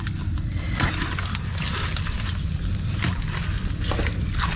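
Digging and groping in wet mangrove mud for a mud crab: scattered small knocks and squelches over a steady low rumble, with two sharper knocks, one about half a second in and one about three seconds in.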